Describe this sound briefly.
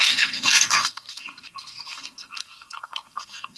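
Folded construction paper and a cardboard tube being handled, with faint irregular crackling and rustling as the paper strip is pushed and tucked into the tube.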